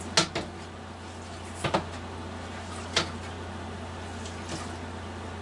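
A handful of sharp knocks and clacks from mopping, the mop and its handle bumping the floor and wooden cabinetry, two close pairs and then a single knock, over a steady low hum.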